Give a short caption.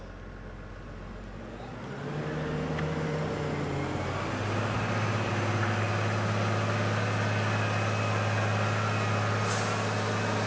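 Orion VII hybrid-electric city bus straining to climb a snowy hill with little grip: its drivetrain revs up and eases off several times.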